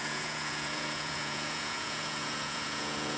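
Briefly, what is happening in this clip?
Ryobi CS1800 18-volt cordless chainsaw with a 10-inch bar cutting into a tree stump.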